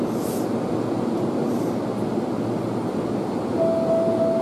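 Steady running noise of a standing Seibu 2000 series electric train at a platform. A steady single-pitched tone comes in about four seconds in.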